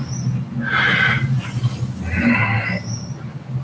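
A person's soft breaths, two of them, about a second in and about two and a half seconds in, as he holds a deep forward-bending stretch.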